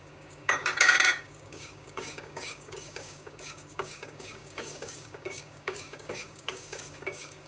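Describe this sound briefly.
Wooden spatula stirring dry roasted vermicelli and chopped nuts in a nonstick kadhai, with irregular light scrapes and clicks against the pan.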